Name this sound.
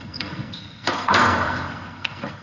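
squash ball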